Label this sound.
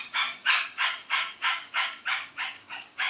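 animal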